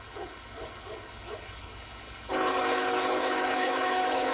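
Diesel locomotive air horn starts a loud, steady, multi-note blast a little past halfway through and holds it, as the train approaches a grade crossing. Before the horn there is only a low steady rumble.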